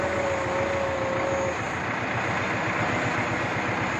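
HMT 5911 tractor's diesel engine running steadily while the rear hydraulic double-acting cylinder is worked from its lever. A steady whine over the engine stops just under two seconds in.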